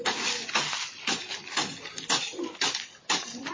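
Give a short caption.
Grass and weeds being cleared from a field by hand.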